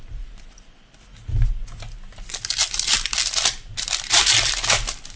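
A hockey card pack's wrapper being torn open by hand: a dull bump of handling about one and a half seconds in, then two crinkly tearing bursts around two and a half and four seconds in.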